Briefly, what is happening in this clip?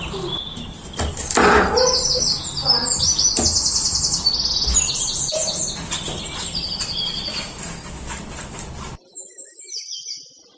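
Kitchen knife cutting through cabbage onto a cutting board.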